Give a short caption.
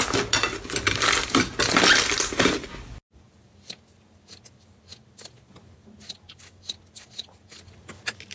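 Hands kneading and pressing slime, giving dense, rapid clicking and crackling from popping air pockets.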